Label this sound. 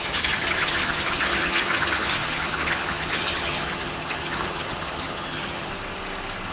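frying egg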